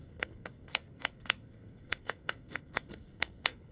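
Knife chopping red onion on a plastic cutting board: a run of sharp taps, about four a second, as the blade strikes the board with each cut. There is a short pause about halfway through.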